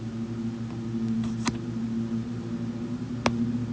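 A steady low hum with two sharp clicks, one about one and a half seconds in and a louder one near the end.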